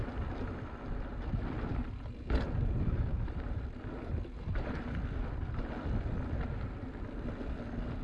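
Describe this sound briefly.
Mountain bike rolling fast down a rocky dirt trail: wind buffeting the microphone over the rattle of the bike and tyres on loose dirt and stones.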